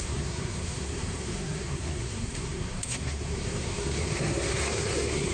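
Steady low rumble of a motor vehicle engine running nearby, with a single sharp clink of a metal spoon against a ceramic plate about two and a half seconds in.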